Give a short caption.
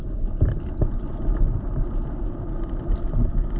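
Underwater sound picked up by a speargun-mounted camera on a freedive: a steady, muffled low rumble of water.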